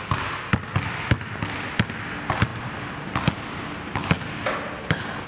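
A basketball bouncing on a hardwood court, one sharp bounce roughly every half-second to second, a few coming in quick pairs, over a steady hiss. The sound fades out near the end.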